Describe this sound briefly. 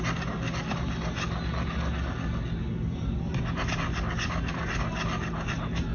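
Metal bottle opener scraping the latex coating off a scratch-off lottery ticket in runs of short, quick strokes.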